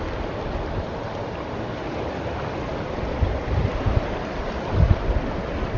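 Small sea waves washing steadily against a rocky shore, with wind buffeting the microphone in gusts over the second half.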